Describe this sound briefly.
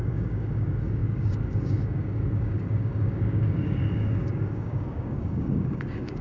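Steady low rumble of a car driving, heard inside the cabin.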